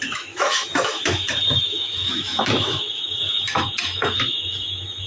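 Metal spatula scraping and knocking against a frying pan as an omelette is folded over: several light knocks and scrapes.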